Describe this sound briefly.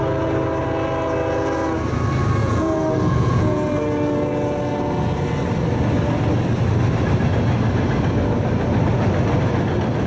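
Approaching CSX freight led by a GE ES44AH diesel locomotive, its air horn sounding long, long, short, long, the grade-crossing signal. Underneath, the rumble of the diesels and rolling cars builds steadily as the train draws near and its tank cars roll past.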